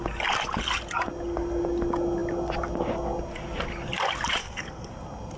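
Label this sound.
water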